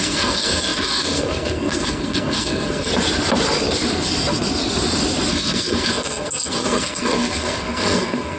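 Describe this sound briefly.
Fingertips and steel tweezers rubbing and pressing a paper crest template down onto a wooden block.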